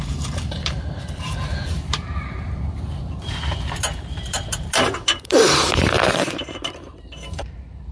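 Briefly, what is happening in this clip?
Metal clicks and clinks of an oxygen sensor wrench, levered with a 7/8 wrench, working against a seized upstream O2 sensor in a Jeep 4.0's exhaust.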